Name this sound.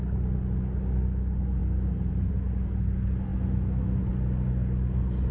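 engine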